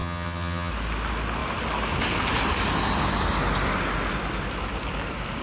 Sound effects > Vehicles
Car driving 15
Car sound recorded outdoors in Hervanta, Tampere using an iPhone 14 Pro. Recorded near a city street on a wet surface for a university vehicle sound classification project.